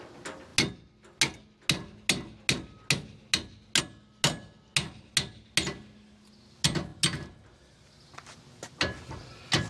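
Small sledgehammer striking steel angle iron clamped in a hitch-mounted vise: a fast run of hard metal-on-metal blows, about two a second, then a pause and a second, more broken run of blows. A ringing note hangs after the strikes. The pounding tests whether the vise's screw loosens under a beating.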